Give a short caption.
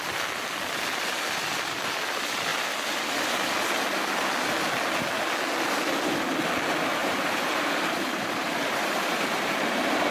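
Boeing 767 jet engines in reverse thrust during the landing rollout: a loud, steady jet noise that grows slowly louder and deeper.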